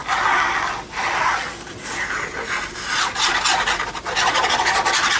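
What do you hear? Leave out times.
Foam ink blending tool rubbed back and forth along the edge of a patterned paper panel, inking it: bouts of quick, scratchy rasping strokes.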